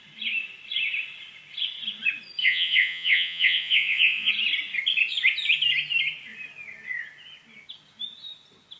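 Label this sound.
songbird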